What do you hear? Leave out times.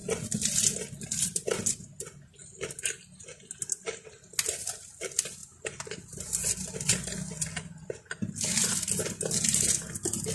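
Fingers mixing rice and curry by hand on a glass plate: irregular wet squishing and crackly ticks of food and fingertips against the glass.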